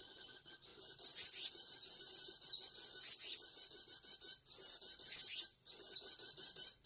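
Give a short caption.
Dense, high-pitched bird chirping and trilling, steady and continuous, with sharp repeated chirps over it. It breaks off abruptly into silence several times.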